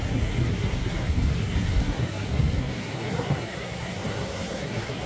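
Wind buffeting the microphone, a gusty low rumble, over a steady rushing roar of turbulent river water below Niagara Falls. The rumble eases about two and a half seconds in.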